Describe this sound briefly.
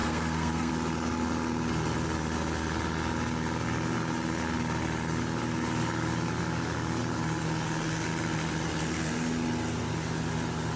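Farm tractors' diesel engines running under load, pulling a loaded trailer up a steep rocky track.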